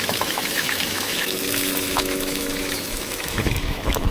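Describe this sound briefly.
Crumbed redfin fillets and yabby tails sizzling gently in oil in a frying pan over a low gas flame, with small clicks of a metal fork against the pan.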